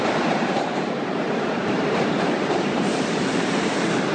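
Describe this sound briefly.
A 1930s-era vintage subway train rolling into an underground station: a steady rumble of wheels on rail.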